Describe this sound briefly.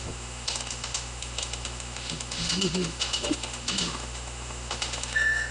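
Computer keyboard being typed on: scattered, irregular key clicks over a steady low hum.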